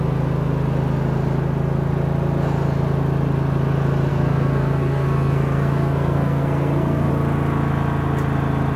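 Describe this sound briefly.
Murray riding lawn tractor's engine running at a steady speed while the tractor is driven, a constant even hum.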